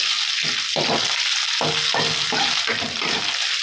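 Shallots, garlic and sliced red chillies sizzling in oil in a metal wok while a metal spatula stir-fries them, scraping and knocking against the pan about twice a second over a steady sizzle.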